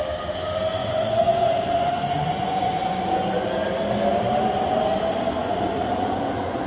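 Electric commuter train pulling out of an underground platform and accelerating away: the motor whine rises steadily in pitch over a low rumble of wheels on the rails.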